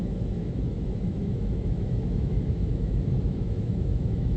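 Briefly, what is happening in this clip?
Steady low rumble heard inside a car's cabin as the car drives slowly out of an automatic car wash.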